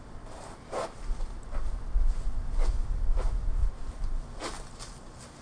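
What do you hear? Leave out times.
Saw cutting through a felled banana stalk in bursts of rapid back-and-forth strokes with pauses between.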